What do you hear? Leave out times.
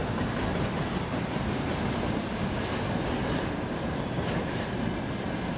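Container flatcars of a long freight train rolling past steadily, their wheels running over the rails with a continuous rumble and clatter.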